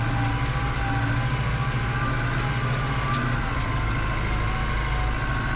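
New Holland TD85 tractor's turbo diesel engine running steadily under load, heard from inside the cab while it pulls a disc harrow. A steady turbo whistle sits over the deep engine hum, with faint scattered ticks.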